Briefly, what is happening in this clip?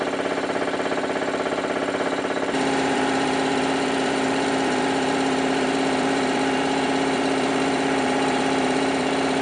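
Matsubara CMH 114A two-stage piston air compressor, driven by its electric motor, running steadily.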